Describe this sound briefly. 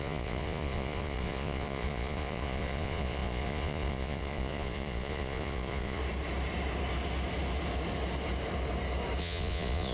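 Diesel locomotive engine idling with a steady low drone.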